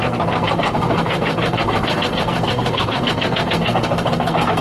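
A ratchet tool clicking rapidly and steadily, about eight to ten clicks a second.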